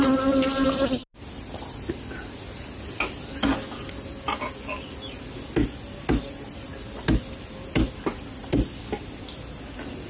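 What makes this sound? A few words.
insect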